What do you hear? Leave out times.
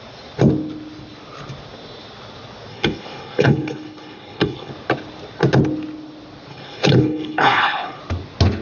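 Sharp metallic clinks and knocks of a spanner working on a Maxtrax mounting pin and its bracket, about a dozen at uneven intervals, several ringing briefly.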